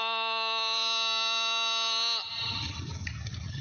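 A man's voice calling a long, drawn-out military drill command, scooping up into one steady held note for about two and a half seconds and then cutting off sharply.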